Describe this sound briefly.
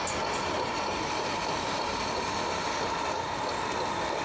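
RC Cat D10T bulldozer's tracks clattering, with a steady whine from its drive as it pushes dirt.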